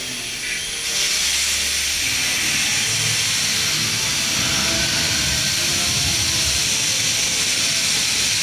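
A dark-ride special effect hissing steadily: it switches on about half a second in and cuts off shortly before the end, over a low rumble. A few loud low thumps come right at the end.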